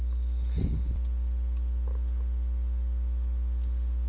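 Steady low electrical hum on the microphone. A few faint clicks, typical of a computer mouse being used, and a brief low bump about a second in.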